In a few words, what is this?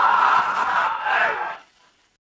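voice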